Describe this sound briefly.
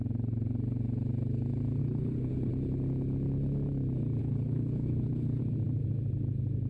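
Honda Rancher 420 ATV's single-cylinder four-stroke engine running while riding, its pitch rising and falling as the throttle is worked.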